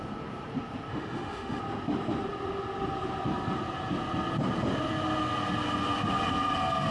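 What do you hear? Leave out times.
JR Kyushu 817 series electric train pulling in and braking. Wheels click over rail joints as it nears, and the motor whine grows louder and falls in pitch as the train slows.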